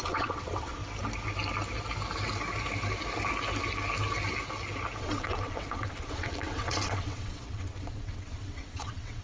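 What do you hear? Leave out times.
Water bubbling at a boil in a small stainless-steel saucepan on an electric hob.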